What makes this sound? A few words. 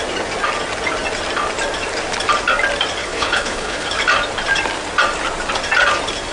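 chimes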